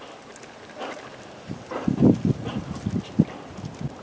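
Brant calling: a quick run of short, low, guttural notes from about two to three and a half seconds in, over a faint background hiss.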